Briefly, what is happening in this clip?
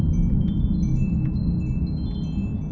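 Many short, high, bell-like chime notes tinkling at random over a deep, steady low rumble.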